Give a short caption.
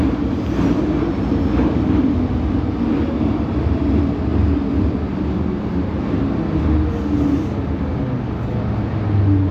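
An MTR Island Line M-Train electric multiple unit running, heard from inside the passenger car: a steady, even rumble of wheels, track and traction equipment.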